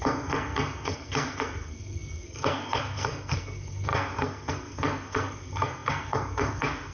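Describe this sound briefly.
Kitchen knife chopping garlic cloves on a wooden cutting board.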